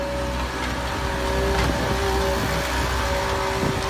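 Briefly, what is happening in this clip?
Miniature narrow-gauge locomotive 'Neptune', a steam-outline engine that is diesel-hydraulic under the skin, running past with its train.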